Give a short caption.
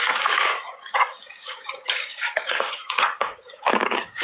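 Biting and chewing hard reshaped ice coated in thick matcha tea powder, close-miked: a run of loud, irregular crunches.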